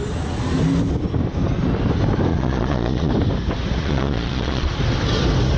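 Test Track ride vehicle running over rough track, giving a loud, steady low rumble with rapid rattling.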